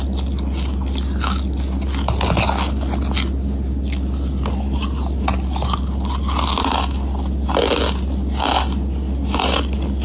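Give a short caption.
Close-miked chewing of charcoal.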